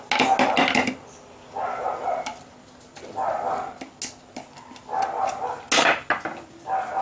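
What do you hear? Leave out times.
Metal tool clinking and scraping against the electric blower motor's stator and bearing seat.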